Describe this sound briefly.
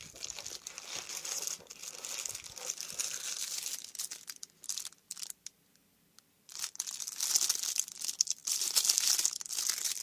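Plastic packaging bags crinkling as they are handled and unpacked, in irregular bursts with short pauses between them.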